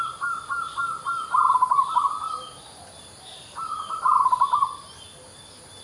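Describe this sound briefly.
Zebra dove (local perkutut) singing.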